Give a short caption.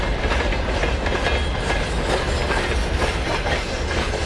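Freight train of open gondola cars rolling past, the steel wheels clattering steadily on the rails in a dense stream of clicks.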